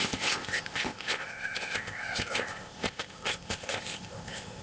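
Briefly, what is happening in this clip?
Shovel digging into soil: a string of sharp strikes and gritty scrapes as the blade is driven into the earth and levered out, irregularly, several times.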